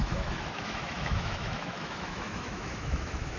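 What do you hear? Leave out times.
Wind buffeting the microphone in irregular low gusts over a steady rushing hiss.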